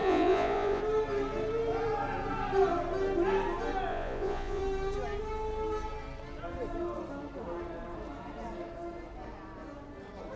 Soundscapes > Urban
Recorded in Florence using TASCAM DR-05XP